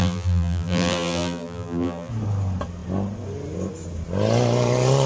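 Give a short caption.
Off-road race buggy's engine revving in short rising and falling bursts under load on a dirt climb.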